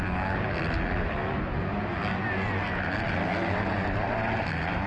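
Several motocross bikes racing around a dirt track, their engines revving up and falling off as they take the turns and jumps.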